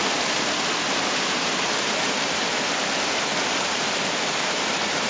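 Waterfall pouring down right at the microphone: a loud, steady rush of falling water.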